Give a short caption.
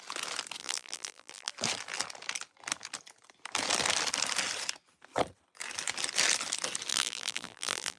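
Plastic packaging crinkling and rustling close to the phone's microphone.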